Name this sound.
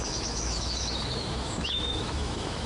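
birds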